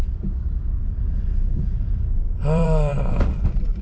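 Steady low rumble of a small car's engine and road noise heard from inside the cabin while driving, with a brief vocal sound from the driver about two and a half seconds in.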